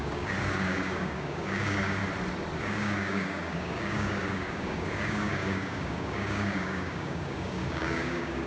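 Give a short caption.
Motorcycle engines revving continuously as the bikes ride inside a steel-mesh globe of death.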